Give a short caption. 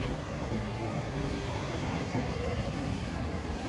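Street traffic: motor vehicles running on a city street, with a steady low engine hum underneath.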